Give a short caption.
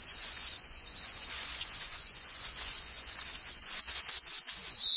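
Insects in a meadow.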